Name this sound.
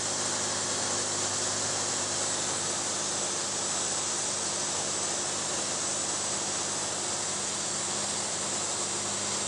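aircraft engine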